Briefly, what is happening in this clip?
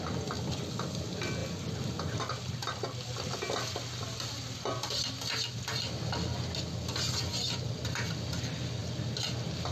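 Raw chicken pieces dropped into hot oil with sautéed onion and garlic in an aluminium pot, sizzling and frying, while a metal utensil clinks and scrapes against the bowl and pot as the pieces are scooped in and stirred.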